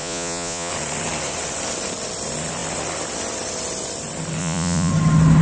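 Honda four-stroke brush cutter running steadily while its nylon string line cuts grass. A low steady hum grows louder over the last second or so.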